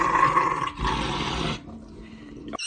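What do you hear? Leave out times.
A Rottweiler growling loudly.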